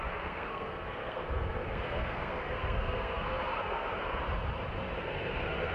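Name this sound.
jet engine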